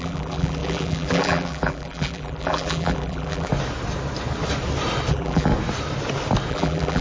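One loud, sharp thud just under one and a half seconds in, then scattered footsteps and light knocks on a wooden floor, over a low steady hum.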